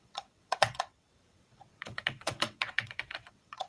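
Keystrokes on a computer keyboard: a few quick key presses about a second in, then a longer run of typing, as a command is entered in a terminal.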